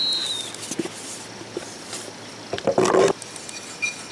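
Camp dishes being handled: a short clatter and rustle about three seconds in as a plate is put away and a small frying pan taken up to be wiped. Near the start there is a brief high chirp.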